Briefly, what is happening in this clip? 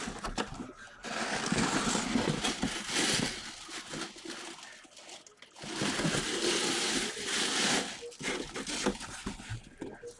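Packaging rustling and crinkling as a full-size football helmet is unwrapped, in two long stretches, with handling knocks and clicks between them.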